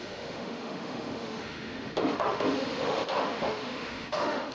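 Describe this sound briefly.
Steel panel radiator being tapped and knocked with hand tools while it is set level on its wall brackets and its fittings are worked with an adjustable wrench. The knocks and scrapes come in short, repeated clusters.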